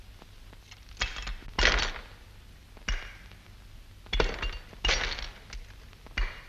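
A bust being smashed apart with a heavy metal tool on a table: about seven separate breaking crashes with brittle clinking of shards. The last crash, near the end, is the longest and loudest.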